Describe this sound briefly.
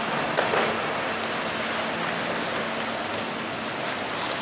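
Steady rush of water and wind from aboard a boat moving along a canal.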